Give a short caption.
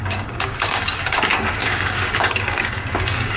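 Shell-on freshwater snails clattering against each other and an aluminium wok as they are stirred with a metal ladle: an irregular run of sharp clicks and knocks over a faint sizzle.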